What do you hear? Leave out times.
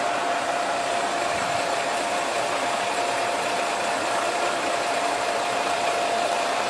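Diesel railcar idling at the platform, a steady engine hum with a constant high whine over it.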